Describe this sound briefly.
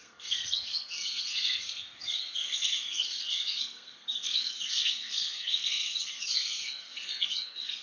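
A flock of lovebirds, masked lovebirds among them, chattering continuously with high, shrill chirps and squawks.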